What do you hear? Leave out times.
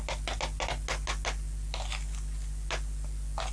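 Fingertips and nails tapping, scratching and handling round plastic toy-lollipop shells, in clusters of rapid crisp clicks with quieter gaps between, over a faint steady low hum.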